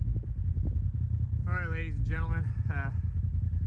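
Side-by-side UTV engine idling with a steady low rumble.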